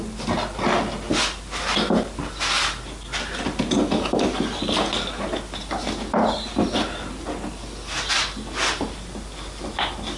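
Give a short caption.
Handling of a glued-up wooden box and a ratcheting band clamp on a wooden workbench: irregular knocks, clicks and rubbing as the strap is fitted and tightened around the box.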